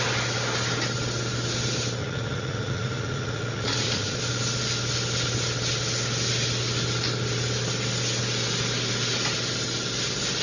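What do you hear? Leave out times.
An M&R Gauntlet eight-colour automatic screen-printing press running. It makes a steady hiss of compressed air over a low hum, with a few sharp clacks.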